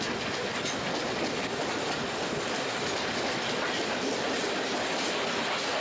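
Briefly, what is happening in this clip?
Steam-hauled passenger train of GWR Swithland Hall No. 6988 running along the line: a steady, loud rush of wheel-on-rail noise.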